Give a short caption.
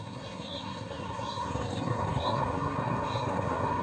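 Czech 'Bardotka' diesel locomotive approaching unseen, its engine rumble growing steadily louder.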